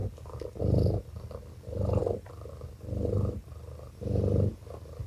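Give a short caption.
Mother cat purring softly as she lies nursing her newborn kittens.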